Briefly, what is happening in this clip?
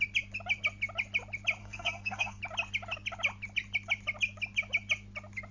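Guinea pig chirping.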